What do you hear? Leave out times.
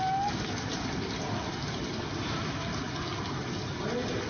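Steady hiss of outdoor background noise, with a few brief faint chirps now and then.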